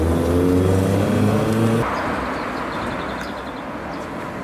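Tram running: a steady motor hum for about two seconds, then a sudden change to an even rolling hiss with faint light ticking.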